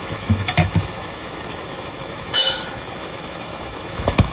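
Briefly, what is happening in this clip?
Kitchen utensils and cookware knocking and clinking against a cooking pot in a few short clusters.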